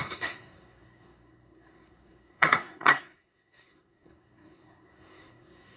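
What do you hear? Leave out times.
Dishes and utensils clattering and clinking on a kitchen counter in a few separate bursts.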